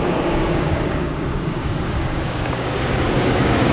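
1991 Toyota Pickup on the move, its 3.0L V6 engine running steadily under road noise, growing louder near the end.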